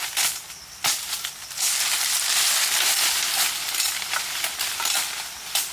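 Twigs snapping and leafy branches rustling and crackling as a person pushes through and grabs at dense undergrowth. There are sharp snaps about half a second and half a second in, a longer, louder stretch of crackling rustle from about two seconds to five, and another snap near the end.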